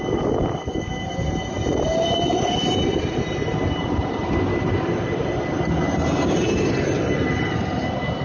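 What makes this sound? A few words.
tram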